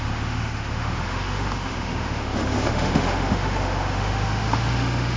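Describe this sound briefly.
Modified Nissan Patrol ute's engine revving up and down under load as it crawls over a rocky track, with gravel and rock noise from the tyres.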